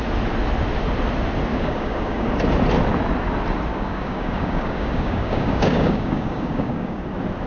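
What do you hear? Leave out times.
Road traffic heard from a moving electric scooter, with wind rumbling on the helmet-mounted microphone.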